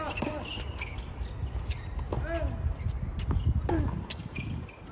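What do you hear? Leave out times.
Tennis rally on a hard court: a series of sharp racket-on-ball strikes and ball bounces.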